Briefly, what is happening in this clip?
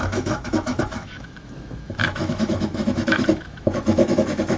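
Black marker tip scratching across a canvas board in quick short strokes, coming in bursts of rapid strokes separated by brief pauses.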